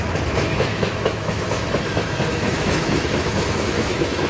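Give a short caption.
CSX freight train's diesel locomotive horn sounding long, long, short, long, the grade-crossing signal, over the heavy rumble of the diesel engines. After the last blast the loaded cars roll past with a steady rumble and clicking of wheels over the rail joints.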